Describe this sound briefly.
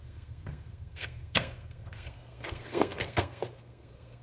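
Packaging being handled as hands rummage in a cardboard box and pull out a bundled wiring harness.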